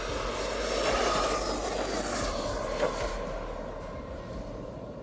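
Radio-controlled model jet turbine whining in a low pass along the runway. It swells to a peak about one and a half seconds in, drops in pitch as it goes by, then fades away.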